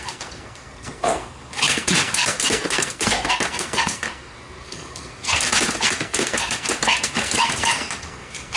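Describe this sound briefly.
A Pomeranian barks in rapid, continuous volleys while spinning in fast circles.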